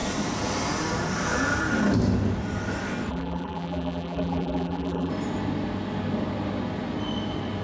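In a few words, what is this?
elevator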